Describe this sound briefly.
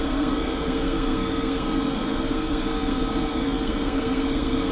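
TIG welding arc on titanium coupons fed with ERTi-2 filler rod: a steady electrical hum with a faint hiss, even throughout.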